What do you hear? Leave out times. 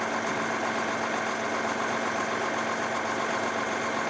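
1995 Freightliner FL80 dump truck's diesel engine idling steadily while the raised dump body is lowered.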